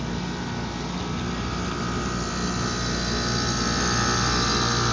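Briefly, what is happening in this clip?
York rooftop air-conditioning unit running while it is being charged with refrigerant: a steady compressor hum under the rush of the condenser fan.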